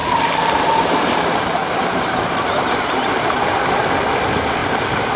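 Water churning and sloshing as a heavy radio-controlled four-wheel-drive robot, powered by two 550 W wheelchair motors, drives through a shallow pond, with a faint whine that fades out after about a second and a half.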